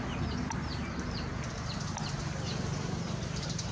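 Birds chirping over and over, short falling chirps a few times a second, with two sharp clicks, one a little under a second in and one about two seconds in, over a low background rumble.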